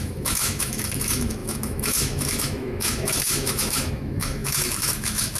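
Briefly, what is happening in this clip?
A 3x3 speed cube being turned fast by hand, giving dense runs of plastic clicking and clacking.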